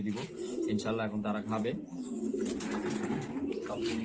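Domestic pigeons cooing in a loft. Near the end, a plastic cup scoops and sloshes water in a plastic bucket.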